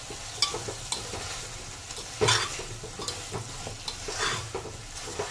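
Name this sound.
frying pan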